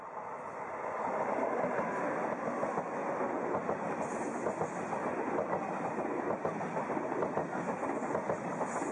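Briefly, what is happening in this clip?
French TGV high-speed train passing at speed.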